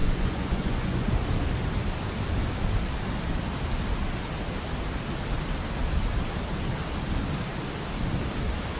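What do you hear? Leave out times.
Steady rain with rumbles of thunder.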